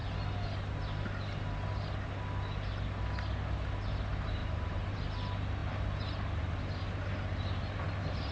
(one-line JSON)
{"title": "via Quarto, San Lorenzo, Via Quarto A San Lorenzo", "date": "2007-08-15 16:12:00", "description": "via quarto a S.Lorenzo (agosto 2007)", "latitude": "45.57", "longitude": "8.97", "altitude": "183", "timezone": "Europe/Rome"}